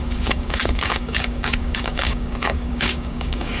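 Tarot cards being handled: a card flicked off the deck and laid on the cloth, heard as a run of light, irregular clicks and soft flicks of card stock.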